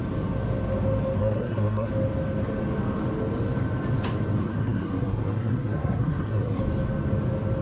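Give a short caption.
Vehicle running steadily: a low rumble with a constant hum and a couple of faint clicks.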